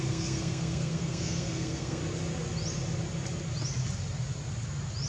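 Outdoor ambience: a steady low hum, with a short high rising call repeated about once a second.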